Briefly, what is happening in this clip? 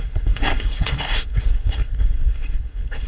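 Steel rear differential cover being fitted against the axle housing by hand.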